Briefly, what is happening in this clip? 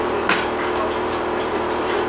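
Hard objects clattering and clinking as tools and hardware are handled on a workshop bench.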